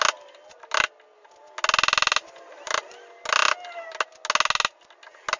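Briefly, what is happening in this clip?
A wooden mallet strikes a chisel again and again at an uneven pace, chopping out a groove in a hardwood panel.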